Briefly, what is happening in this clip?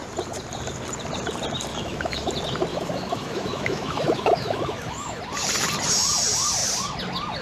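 Water bubbling in a glass bong as smoke is drawn through it.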